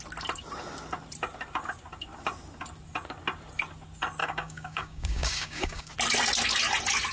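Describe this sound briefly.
Engine oil dripping in a quick run of small ticks as a spin-on oil filter is unscrewed by hand.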